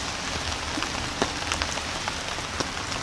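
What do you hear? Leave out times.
Rain falling: an even hiss with many small scattered ticks of drops.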